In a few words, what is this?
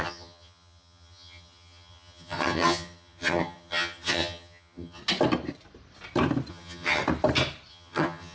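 firewood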